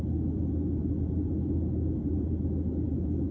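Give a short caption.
Steady low rumble of a Boeing 737's engines and airflow in flight, heard inside the cabin at a window seat over the wing.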